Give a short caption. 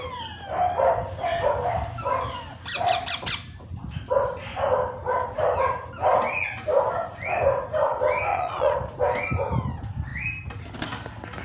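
Ring-necked parakeets calling.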